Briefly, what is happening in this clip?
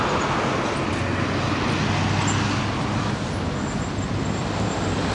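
Steady background rumble and hiss of distant road traffic, slowly growing louder.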